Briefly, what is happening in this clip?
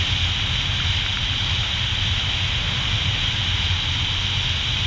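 Motorcycle cruising at a steady speed: a low engine rumble under a loud, steady rush of wind over the microphone, with no change in engine pitch.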